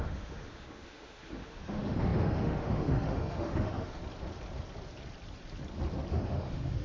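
Thunder rolling over steady rain: a deep rumble swells about two seconds in, rolls on, and swells again near the end.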